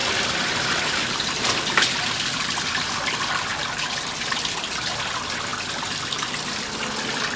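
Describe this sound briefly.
Running water from a hose gushing over raw chicken pieces as they are rubbed clean by hand in a steel tub and a stainless pot that overflows.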